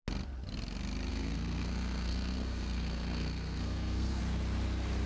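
Argo 6x6 ATV's engine running steadily under load as it climbs a dirt hill, heard from on board: a loud, low, even drone that cuts in just after the start.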